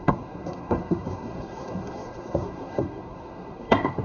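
Wooden spatula stirring thick tomato chutney masala in a granite-coated pot, knocking against the pot in scattered taps; the loudest knock, about four seconds in, leaves a brief ring from the pot.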